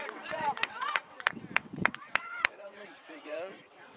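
Voices shouting across an outdoor soccer field, with a run of about eight sharp hand claps, roughly three a second, starting about a second in.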